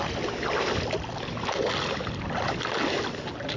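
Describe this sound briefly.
Water splashing in irregular bursts as a hooked bull shark thrashes while being brought in to the bank.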